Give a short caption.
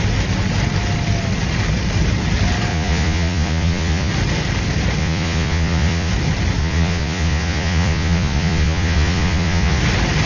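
Steady drone of a semi truck's diesel engine and tyres on a wet highway, heard inside the cab while driving: a strong low rumble under an even hiss of road and spray noise, with a faint steady high whine.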